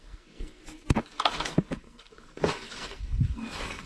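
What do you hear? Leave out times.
Irregular scuffing, scraping and rustling of a person moving through a cramped mine passage close to the microphone.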